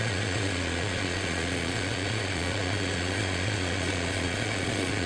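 Inside the cabin of an MD-83 airliner taxiing: the rear-mounted Pratt & Whitney JT8D turbofans run at low power as a steady low hum, with a broad rush of noise above it.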